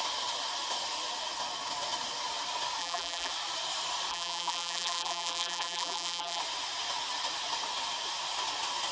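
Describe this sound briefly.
Large log band saw running steadily while sawing timber: a continuous whine over hissing noise.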